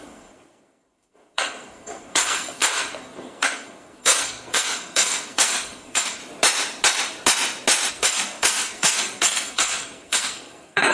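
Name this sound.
hammer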